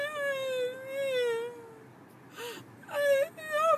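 A young woman wailing: one long cry that sags slowly in pitch, then a second, shorter wail near the end. She has just had her wisdom teeth pulled.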